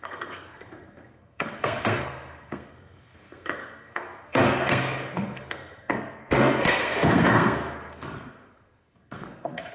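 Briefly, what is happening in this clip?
Stainless-steel sheet-metal outer shell of a wax melter being worked loose by hand: a run of metallic knocks, taps and rattles with a short ringing after them.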